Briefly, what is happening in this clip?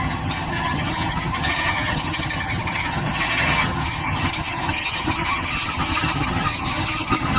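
Komatsu PC70-8 excavator's diesel engine running steadily with a constant low hum.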